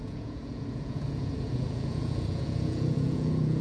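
A motor engine running with a steady low hum that gets louder from about a second in.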